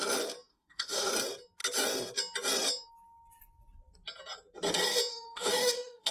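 Hand file rasping across the edge of a steel rotary mower blade held in a vise, about eight strokes in two runs of four with a short pause between: the burr left by grinding is being filed off the cutting edge. The blade rings faintly after the strokes.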